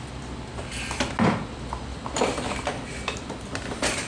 Chi-Feng silver god headdress 啟豐銀帽 - Welding and cutting the iron sheet
The traditional artisan making the silver god headdress. 工藝家製作銀帽過程